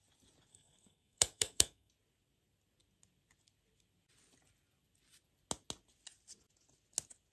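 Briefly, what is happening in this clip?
A printed plastic wrapper being peeled and crinkled off a ball-shaped lollipop.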